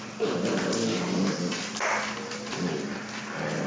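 Siberian Huskies vocalizing as they play: low grumbling sounds, with one sharp knock about two seconds in.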